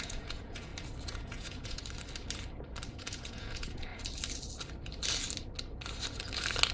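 Wrapping on a tiny gift package crinkling and tearing as fingers work at it: a dense, irregular run of crackles and small rips. The package is stubborn to get open.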